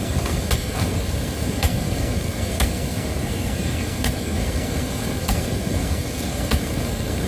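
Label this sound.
knocks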